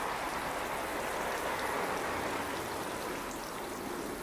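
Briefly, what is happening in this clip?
A steady rushing noise that swells and fades slowly, with a low hum underneath.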